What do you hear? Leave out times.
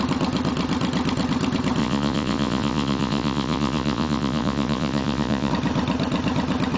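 Motorcycle engine running steadily while riding at an even, low speed: a continuous low drone of closely spaced exhaust pulses.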